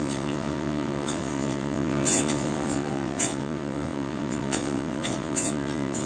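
Metal spoon clinking and scraping against a stainless steel pot while stirring beef chunks cooking in their own juices. Sharp, irregular clinks sound over a steady sizzle.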